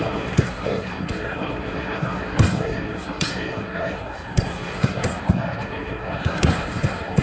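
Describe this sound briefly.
Footballs being kicked during practice on an artificial-turf pitch: about a dozen sharp thuds at irregular intervals.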